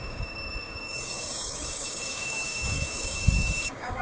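A steady high hiss starts about a second in and cuts off suddenly just before the end, over a faint constant high-pitched whine and some low rumbling.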